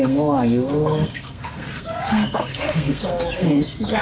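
Chickens clucking, with short high falling chirps, mixed with a man's voice.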